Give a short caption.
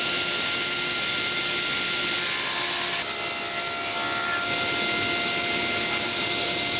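Table saw running with a steady whine while its blade cuts through a length of pine 2x3 lumber.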